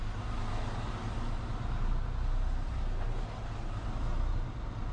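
Semi-truck's diesel engine running with a steady low rumble, heard from inside the cab as the tractor moves slowly.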